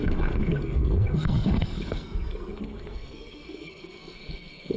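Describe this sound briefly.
Scuba diver breathing through a regulator underwater.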